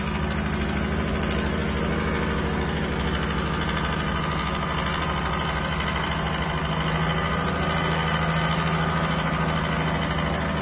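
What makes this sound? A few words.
truck engine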